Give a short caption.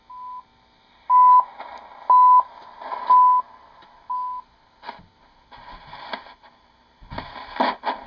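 Shortwave time-signal ticks received on a one-tube regenerative receiver.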